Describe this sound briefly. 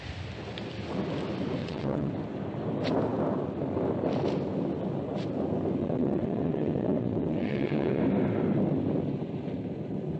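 Low rolling rumble of distant thunder with wind on an old film soundtrack.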